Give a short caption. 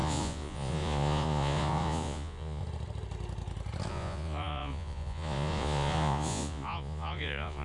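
Polaris RZR side-by-side engine revving up and down in repeated surges as it crawls up a rocky ledge, with about three rises in pitch.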